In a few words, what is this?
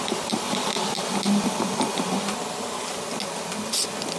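glass jar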